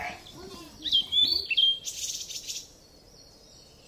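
Birds chirping: a run of short, high, gliding calls about a second in, then a higher buzzy call, dying away about three seconds in.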